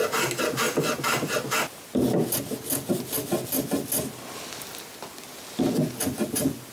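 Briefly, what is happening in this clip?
A small block plane taking short, quick shaving strokes along the edge of a wooden piece held in a bench vise. The strokes come in three runs.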